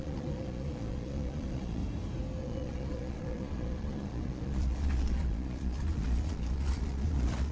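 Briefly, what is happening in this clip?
Airliner cabin noise on final approach: a steady engine and airflow rush with a faint hum.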